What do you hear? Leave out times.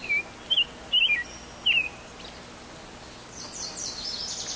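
Wild birds calling: one bird gives short, sharply sliding whistled notes in two bouts, with a fast high trill between them.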